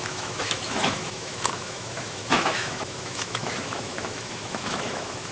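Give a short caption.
Kitchen work in a food shop: scattered knocks and clinks of utensils and containers over a steady background hiss.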